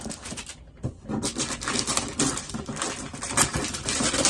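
Black wrapping paper around a shoe box rustling and crinkling as it is handled and peeled open. Quiet for about the first second, then dense, irregular crackling.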